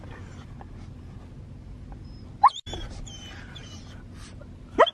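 Dog whining twice, each a short cry rising in pitch, about two seconds apart, over the low steady hum of a car cabin: the dog is anxious and starting to freak out.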